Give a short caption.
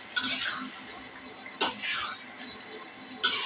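A metal spoon stirring chilli pickle in oil in a metal karahi, in irregular scraping strokes with clinks against the pan.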